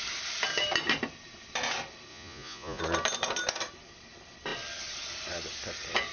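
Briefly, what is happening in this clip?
Ackee and saltfish frying in a pot, a steady sizzle with small scrapes and clicks of stirring.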